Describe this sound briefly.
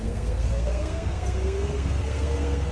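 Scania city bus engine and drivetrain heard from inside the cabin while pulling away.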